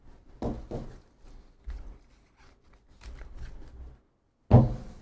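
Trading cards being handled and sorted on a table: scattered rustles and light taps, with one louder knock near the end.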